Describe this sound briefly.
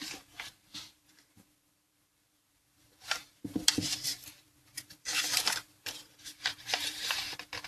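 Square of origami paper being folded and creased by hand: irregular clusters of crackles and rustles, with a faint steady hum underneath.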